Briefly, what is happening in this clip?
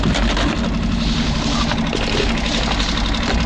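Irregular knocks, clicks and clatter of fishing tackle being rummaged in a boat's storage hatch, over a steady low engine hum.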